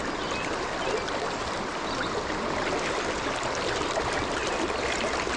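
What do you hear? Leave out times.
Fast, rocky mountain stream running steadily, a constant rush of water over rocks.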